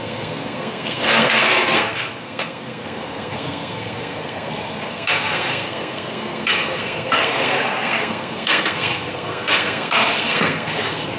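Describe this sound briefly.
Long metal spatula scraping and clinking against the inside of a large aluminium cooking pot as it stirs a thick mass of fried bread in sugar syrup and ghee. The strokes come irregularly.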